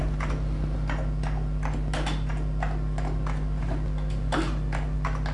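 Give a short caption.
Keystrokes on an Amiga 2000 keyboard, a run of irregularly spaced clicks as a shell command is typed, over a steady low hum.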